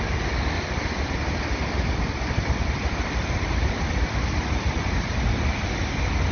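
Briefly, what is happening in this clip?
Wind buffeting the microphone over the steady rumble of a freight train rolling away into the distance.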